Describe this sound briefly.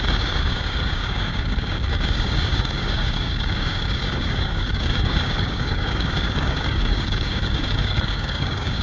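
Touring motorcycle under way on an open road.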